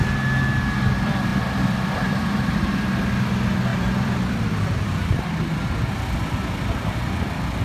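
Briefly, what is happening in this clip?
An art car's engine running with a steady low drone as it drives along a busy street.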